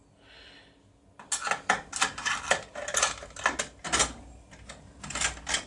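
Steel lock-picking tools clicking and scraping in the keyhole of a CR (Serrature) lever lock: after a short quiet start, a rapid, irregular run of sharp metallic clicks.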